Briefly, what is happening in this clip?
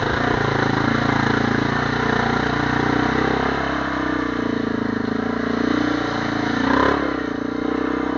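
ATV engine running under changing throttle, its pitch rising and falling as it revs and eases off. Clatter and knocks from the machine jolting over the rough trail.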